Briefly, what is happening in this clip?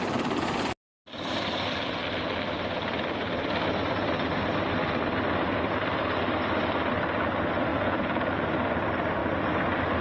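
US Coast Guard MH-60 Jayhawk helicopter hovering close by, its rotor and turbine noise loud and steady.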